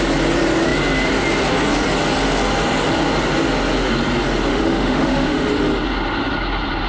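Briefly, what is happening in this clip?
Dirt-track race car's V8 engine running hard under racing load, heard from inside the cockpit. Its pitch rises and falls as the driver gets on and off the throttle around the track.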